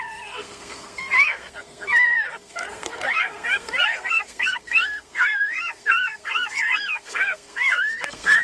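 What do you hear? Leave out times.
Newborn dachshund puppies, three days old, squeaking and whimpering. A few short sharp sounds and a stretch of rushing noise come first.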